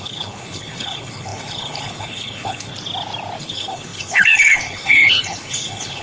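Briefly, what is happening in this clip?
Birds calling.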